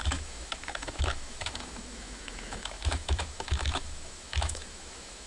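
Typing on a computer keyboard: keystrokes in short, irregular bursts with brief pauses between them.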